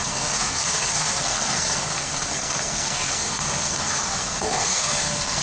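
Marinated chicken pieces sizzling faintly on a wire grill rack over hot charcoal, with a few light clicks of metal tongs as the pieces are turned.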